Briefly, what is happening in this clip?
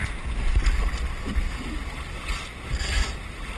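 Water rushing and splashing along the hull of a sailboat under way.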